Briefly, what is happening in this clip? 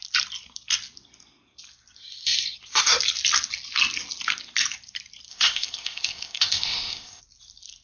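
Close-miked eating of a sauce-glazed roast chicken leg: biting meat off the bone and chewing, with wet, sticky mouth sounds and sharp clicks.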